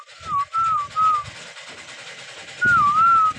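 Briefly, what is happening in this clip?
A person whistling short, wavy notes in quick runs.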